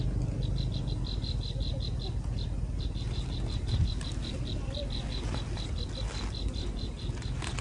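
An insect chirping in short, evenly spaced high pulses, about six a second, over a steady low rumble.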